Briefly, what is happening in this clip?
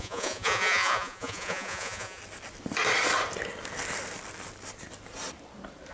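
Close-up eating sounds: chewing of roast chicken and vegetables, with scattered clicks and clinks as food is picked off the serving tray by hand, and a few louder noisy chewing bursts.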